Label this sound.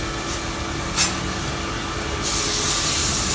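griddle sizzle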